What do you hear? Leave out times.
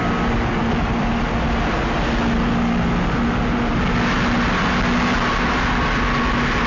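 Car engine droning at highway speed over steady tyre and wind noise.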